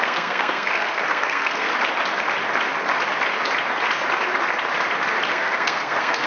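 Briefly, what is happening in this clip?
Audience applauding: steady clapping from many hands.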